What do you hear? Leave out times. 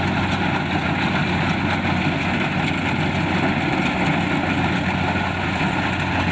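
Kubota DC-70 Plus rice combine harvester running steadily while harvesting: the diesel engine's constant low hum with the clatter and whirr of its cutting and threshing machinery.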